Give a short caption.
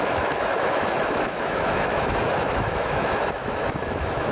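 Passenger train carriage running at speed: a steady rumble of wheels on rails with frequent clicks as the wheels pass over the track.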